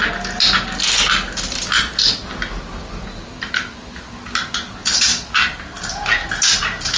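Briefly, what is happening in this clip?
Hand-operated kurdai press (mould) squeezing hot cooked semolina dough out in strands: an irregular string of short clicks and squelching sounds.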